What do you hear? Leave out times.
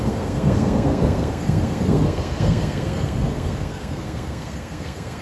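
Steady rain.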